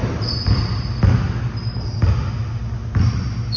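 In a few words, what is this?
basketball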